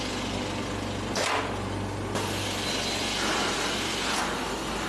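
The AK Pro machine hisses steadily with escaping air after its emergency stop is pressed, with a low hum that stops a little over two seconds in. There is a sharp click about one and a half seconds in and a fainter one near the end.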